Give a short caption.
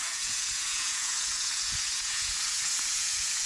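Food sizzling in a frying pan on a portable gas stove.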